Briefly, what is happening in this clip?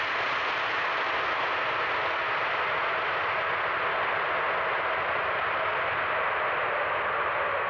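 Boeing 747 jet airliner's four turbofan engines at takeoff power.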